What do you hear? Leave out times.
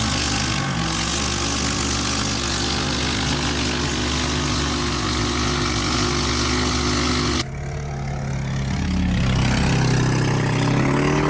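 Small boat's engine running steadily, heard from on board.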